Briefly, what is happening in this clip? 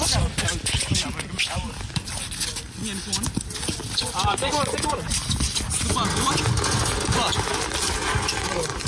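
A basketball dribbled on an outdoor asphalt court: repeated sharp bounces at an uneven pace as players work the ball, with players' voices calling out in the background.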